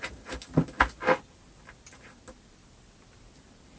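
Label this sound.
cable plug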